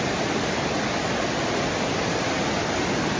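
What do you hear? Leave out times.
Flood-swollen creek rushing past in full spate, a steady, dense noise of fast muddy water.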